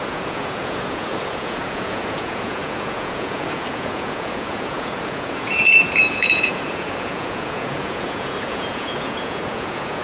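Falconry bells on a hawk jingling briefly, three or four quick bright rings about five and a half seconds in, over a faint steady outdoor background hiss.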